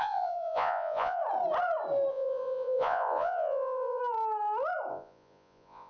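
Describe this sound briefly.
Small dog howling, its 'singing'.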